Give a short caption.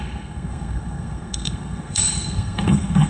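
Metal hand tools clinking and knocking as they are handled: a few scattered sharp strikes.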